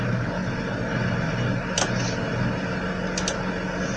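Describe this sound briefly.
Ig-Max 1607 500W PC power supply running, a steady fan hum and whir, with a few faint ticks.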